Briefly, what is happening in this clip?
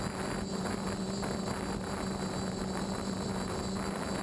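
450-size quadcopter in flight heard from on board.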